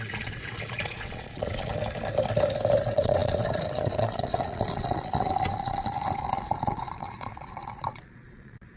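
Hot water poured from a kettle into a glass teapot of loose herbal tea, splashing steadily, with the pitch of the pour rising as the pot fills. The pour stops abruptly near the end.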